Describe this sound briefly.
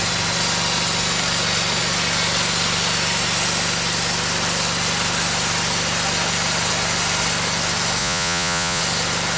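Homemade band sawmill running steadily: its gasoline engine drives the band blade through a mesquite log on an easy first pass, an even engine drone under the hiss of the blade cutting.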